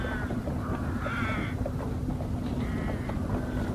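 Crows cawing faintly, three short calls spread over a few seconds.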